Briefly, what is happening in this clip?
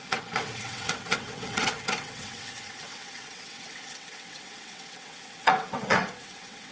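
Potato-and-egg omelette sizzling steadily in olive oil in a frying pan, as it is slid back into the pan from a plate. A silicone spatula and the plate scrape and knock against the pan in short clusters.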